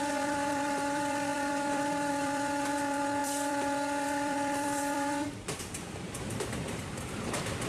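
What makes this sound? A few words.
train horn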